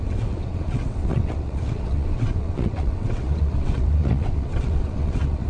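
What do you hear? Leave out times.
Car driving on a snow-covered road, heard from inside the cabin: a steady low rumble of engine and tyres with a haze of road and wind noise.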